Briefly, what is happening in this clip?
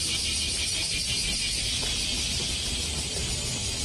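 Cicadas chorusing in summer.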